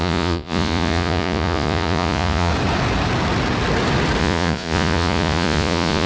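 Starship SN8's Raptor rocket engines firing in a steady, rushing roar during the landing flip and landing burn. The roar drops out briefly twice.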